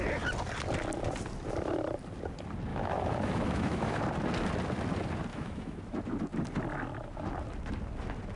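Arctic wolves and musk oxen growling and calling in a scuffle over a musk ox calf, with a short falling whine near the start, over low rumbling from the charging herd.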